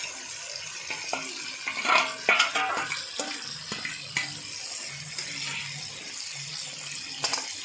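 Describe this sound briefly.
Chicken leg pieces sizzling in hot mustard oil and spice masala in a pan, with a spatula scraping and knocking against the pan as they are stirred and fried down.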